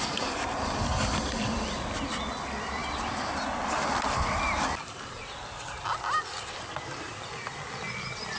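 Outdoor ambience with faint, short bird calls over a low rumble. The level drops about five seconds in, and a brief call comes about a second later.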